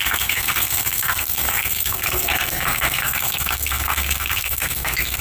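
Hot oil sizzling with dense, rapid crackling around battered tempe mendoan rolls as they are lifted out of it on a slotted skimmer to drain.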